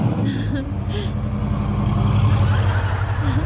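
A car engine running steadily, growing a little louder about one and a half seconds in, as the Batmobile replica drives off.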